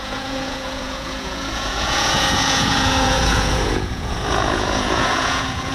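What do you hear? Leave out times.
Radio-controlled model helicopter flying aerobatics: a steady whine from motor and rotor blades.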